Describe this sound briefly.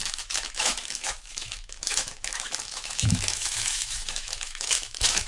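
Trading-card pack wrappers crinkling and tearing as packs are opened and handled one after another.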